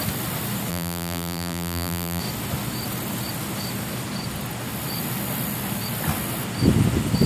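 Crickets chirping in an even rhythm, about two short high chirps a second, over a steady high hiss of insects. Irregular low muffled thuds come in near the end.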